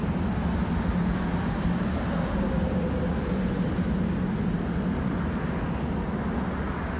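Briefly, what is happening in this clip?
Steady road traffic noise from cars passing on a multi-lane road.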